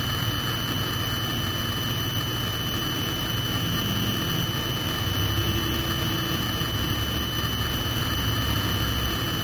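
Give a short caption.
Helicopter's turbine engine running on the ground, a steady high-pitched whine over a lower steady drone.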